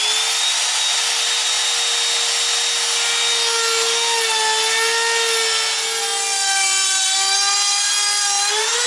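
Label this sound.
router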